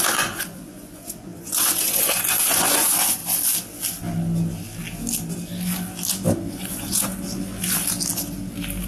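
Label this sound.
plastic wrap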